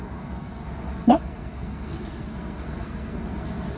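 Road traffic running past as a steady low rumble, with a short rising voice sound a little over a second in.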